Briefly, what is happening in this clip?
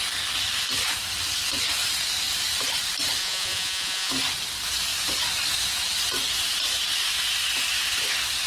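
A stir-fry of minced meat and century eggs sizzling in a metal wok while a metal spatula scrapes and taps the pan.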